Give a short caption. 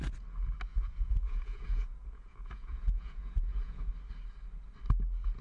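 Wind buffeting the microphone as a steady deep rumble, with a few sharp knocks and rustles.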